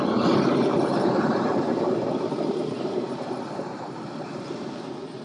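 Handheld propane roofing torch burning with a steady rushing flame as it heats a nailed metal drip edge, growing quieter over the last few seconds.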